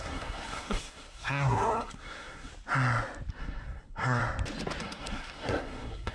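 A man breathing hard from exertion, letting out a short vocal out-breath four times, about every second and a half, while pushing an e-bike up a steep rocky climb; faint scuffs and clicks of feet and bike on rock between the breaths.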